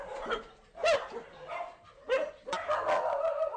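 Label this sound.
dog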